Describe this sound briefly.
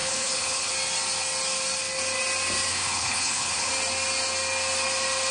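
Vacuum cleaner running steadily, sucking up sawdust: a constant motor whine over rushing air, with no change in pitch.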